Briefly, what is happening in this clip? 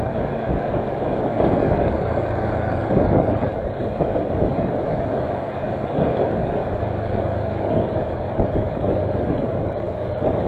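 Kawasaki Versys motorcycle riding along, engine running under a steady rush of wind and road noise on the onboard camera's microphone.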